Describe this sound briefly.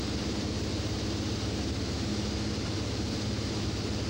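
Steady drone of a light propeller aircraft's engine, heard from on board while flying.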